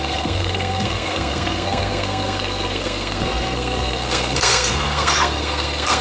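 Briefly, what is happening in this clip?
Metal lathe with its carriage and toolpost traversing toward the chuck, giving a steady mechanical hum.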